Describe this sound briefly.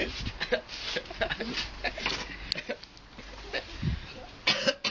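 A young man coughing and spluttering hard, again and again, in short loud fits, after trying to swallow a spoonful of dry ground cinnamon: the powder is catching in his throat.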